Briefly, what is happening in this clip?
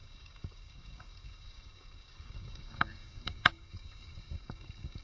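Whole tilapia deep-frying in a pot of oil: the oil bubbles and crackles steadily over a low rumble.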